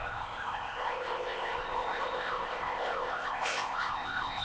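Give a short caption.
Emergency vehicle siren in a fast yelp.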